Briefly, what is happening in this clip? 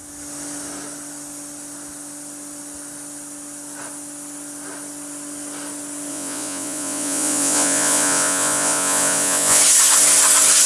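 Bosch AQT 45-14X electric pressure washer.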